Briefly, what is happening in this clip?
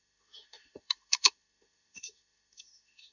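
Weihrauch HW100 air rifle being handled after a shot: a dull knock.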